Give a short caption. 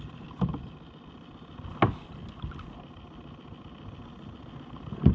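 A few knocks on the plastic hull of a fishing kayak as tackle is handled.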